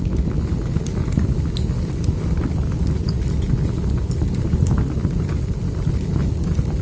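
Looped spooky ambience of rain and a crackling fire: a steady low rumble under scattered sharp crackles and ticks.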